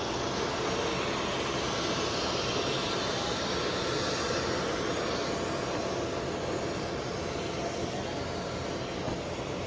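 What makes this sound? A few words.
aircraft engine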